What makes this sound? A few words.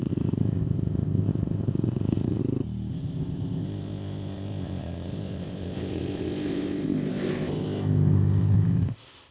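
ATV engine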